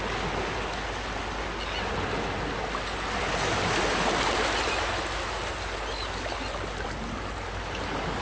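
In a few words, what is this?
surf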